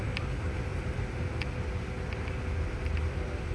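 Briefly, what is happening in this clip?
Inside a moving city bus: steady engine and road rumble with a constant faint hum, and scattered light ticks and rattles.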